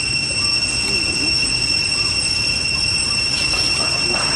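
Outdoor ambience: a steady, unbroken high insect drone over a low background rumble.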